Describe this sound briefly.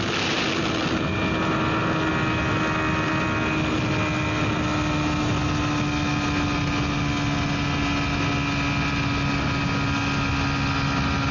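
MV Agusta F4 RR superbike's inline-four engine with heavy wind rush, heard from the rider's seat. Its note falls slowly as the bike slows from high speed.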